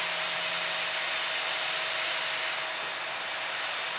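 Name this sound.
angle grinder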